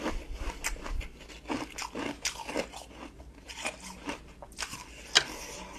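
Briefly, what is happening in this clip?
Ice moulded into a keyboard of keycap-shaped cubes being bitten and crunched close to a microphone: a dense run of sharp cracks and crunches with chewing between them.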